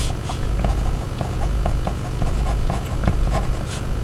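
Felt-tip pen writing on paper: faint short scratching strokes, a little stronger at the start.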